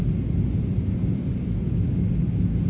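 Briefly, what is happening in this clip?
Steady low drone of a passenger jet in flight, engine and airflow noise heard inside the cabin, with a faint constant hum in it.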